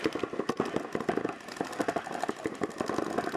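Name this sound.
paintball marker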